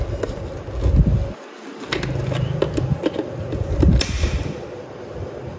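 A few light clicks and knocks over a low rumble, typical of a small plastic appliance and its box being handled.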